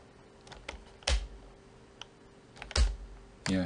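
Computer keyboard being typed on: two sharp key strikes about a second and a half apart, with a few faint clicks between them.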